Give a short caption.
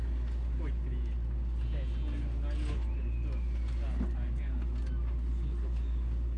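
JR West 223 series electric train pulling away from a station, heard from the cab: a steady low hum with scattered clicks from the wheels.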